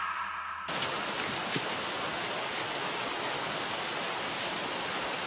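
Heavy rain falling, a steady dense hiss that starts abruptly about half a second in as the previous sound dies away, with a brief sharp tick near one and a half seconds in, then cuts off suddenly at the end.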